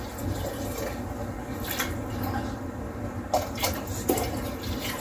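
Hot water being poured from a metal bowl into a terracotta cooking pot, with a few light clicks.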